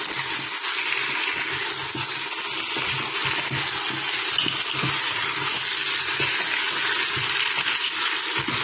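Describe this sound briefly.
Beef frying with onions and tomatoes in an electric pressure cooker's inner pot: a steady sizzle, with a spatula stirring and knocking against the pot many times.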